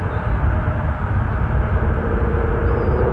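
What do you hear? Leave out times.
Low, steady rumble of a distant jet airliner's engines as it taxis and turns on the runway.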